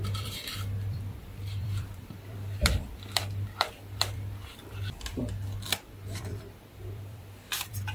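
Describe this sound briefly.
Silicone spatula scraping thick almond-flour cake batter out of a glass bowl into two parchment-lined cake pans: faint soft scrapes and light taps, with a few dull knocks. A low hum pulses evenly underneath.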